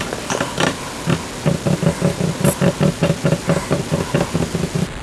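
Fingers tapping rhythmically on a desk, about four to five quick taps a second, keeping on for several seconds.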